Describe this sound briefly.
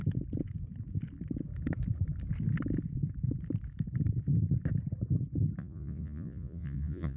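Muffled underwater noise picked up by a camera held underwater: a low, uneven rumble of moving water with many irregular small clicks and knocks.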